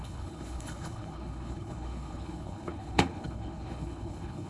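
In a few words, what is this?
sizzling meat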